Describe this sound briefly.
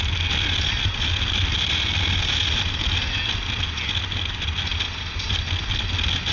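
Harley-Davidson Road Glide's V-twin engine running steadily at cruising speed, mixed with wind rushing over the microphone.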